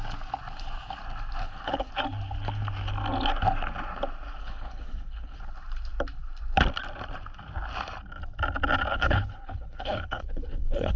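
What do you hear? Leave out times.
Muffled underwater rumble and rustling picked up through a camera housing.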